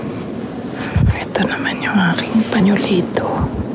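A person speaking in a hushed, whispered voice for about two seconds, beginning just after a soft thump about a second in.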